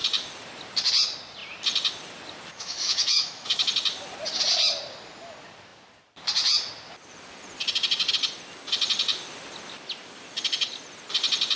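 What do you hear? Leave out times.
Burmese shrike calling.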